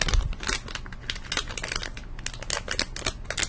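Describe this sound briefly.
Plastic packaging crinkling as it is handled and opened by hand, a dense, irregular run of sharp crackles.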